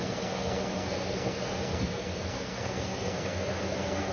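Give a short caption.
Twin outboard motors on a speedboat running steadily at speed, a constant engine drone mixed with the rush of water and wind.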